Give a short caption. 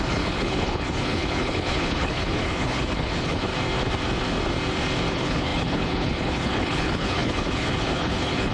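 Yamaha F225 V6 four-stroke outboard running steadily at high speed, around 5500 rpm, pushing the boat at about 48 mph.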